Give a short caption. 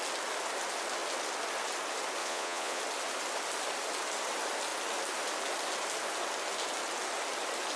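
Steady rain falling, an even hiss of many drops on a surface that holds level throughout, with no thunder.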